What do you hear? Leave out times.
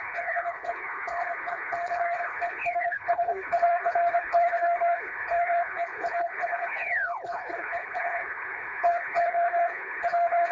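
English-text Morse code sent on a hand telegraph key, heard as a single steady beep keyed in quick dots and dashes. It sits over a band of shortwave-style hiss with occasional falling whistles, added to sound like CW received on a shortwave radio.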